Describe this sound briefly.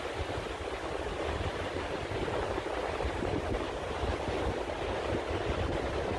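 Ocean surf breaking and washing up onto a sandy beach: a steady rushing noise with a low, uneven rumble underneath.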